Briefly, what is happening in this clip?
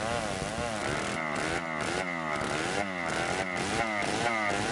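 Old two-stroke chainsaw at full throttle ripping a damar log lengthwise into boards, its engine pitch wavering as the chain cuts.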